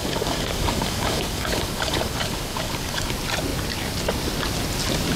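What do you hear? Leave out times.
Bear chewing bait at a feeder box: a faint, irregular run of crunches and clicks from its jaws.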